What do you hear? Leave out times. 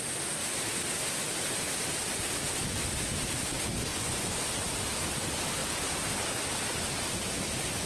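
Waterfall water rushing steadily over a rock ledge as it breaks into white water and drops over the edge. It grows louder for a moment.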